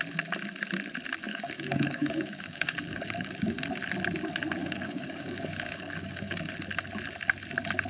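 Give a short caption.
Underwater sound on a coral reef: a dense, steady crackle of tiny clicks over a rushing water noise, with low gurgling rumbles that come and go.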